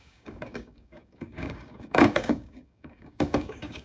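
Fingers scratching at and tearing open the cardboard door of an Alverde advent calendar: scattered scrapes and small rips, loudest a little past two seconds and again about three and a half seconds in.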